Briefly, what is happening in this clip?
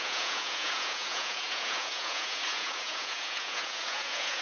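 Several vertical form-fill-seal sachet packaging machines running together: a steady mechanical clatter with a continuous hiss.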